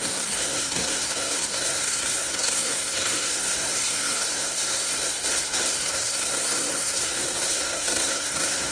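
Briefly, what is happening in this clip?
Hydraulic abrasive rail saw grinding through a steel rail, cutting a replacement rail to length: a steady, high grinding hiss.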